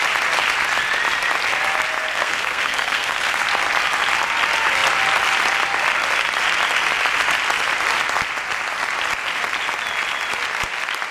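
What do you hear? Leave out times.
Concert audience applauding steadily after a percussion ensemble piece ends, with a few cheers.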